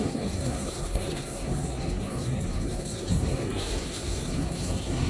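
Steady machinery noise of a running roller welding production line: a constant hiss over a low hum.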